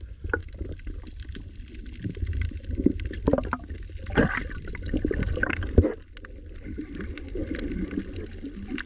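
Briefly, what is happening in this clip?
Muffled water sound heard through a camera held underwater: water swirling and gurgling past the housing.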